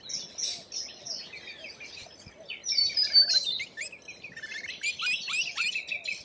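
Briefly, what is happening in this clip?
A feeding flock of rainbow lorikeets chattering: overlapping shrill screeches and buzzy, rapid chattering calls that go on without a break.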